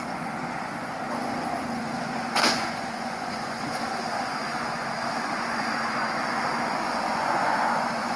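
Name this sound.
traffic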